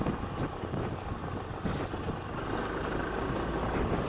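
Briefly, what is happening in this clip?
Motor scooter running steadily along a rough path, its engine and road noise constant.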